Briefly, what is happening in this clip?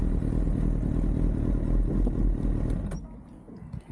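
Honda CBR1000RR Fireblade's inline-four engine running as the motorcycle is ridden slowly, heard from an onboard camera as a heavy, steady rumble.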